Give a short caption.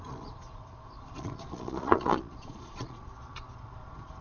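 Fuel pump wiring and its plastic connector being handled and pulled through the rubber grommet of the fuel pump access cover: scattered clicks, rubs and knocks, with a few louder clatters.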